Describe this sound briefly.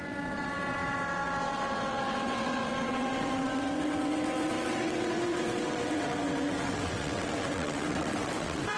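Fire truck siren sounding as the apparatus passes.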